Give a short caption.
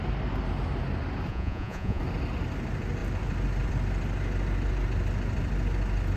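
Steady low outdoor rumble of city background noise, with no distinct events.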